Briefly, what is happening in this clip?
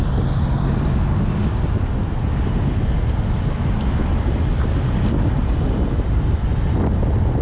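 A car driving, heard from inside the cabin: a steady rumble of engine and tyre noise on the road.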